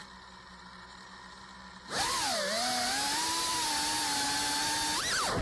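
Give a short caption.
Brushless motors and propellers of a GEPRC Cinelog 35 FPV cinewhoop drone.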